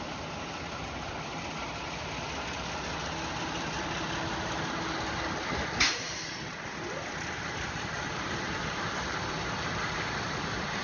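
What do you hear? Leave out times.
Two MLW diesel-electric locomotives in multiple running past at close range with their engines working hard, hauling a container freight train.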